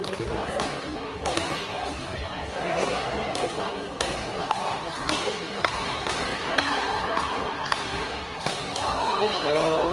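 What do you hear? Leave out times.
Pickleball rally: a hard plastic ball is struck back and forth by paddles in a run of sharp, irregular hits and bounces on the wooden gym floor.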